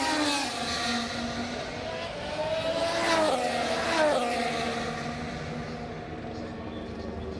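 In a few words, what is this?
race car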